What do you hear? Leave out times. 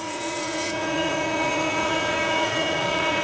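Brother jointer running with a steady whine, its cutterhead hissing through walnut boards as they are edge-jointed in two passes.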